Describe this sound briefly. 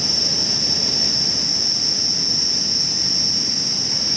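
Steady coastal ambience: an even low rush of surf and wind with a continuous high-pitched whine held over it.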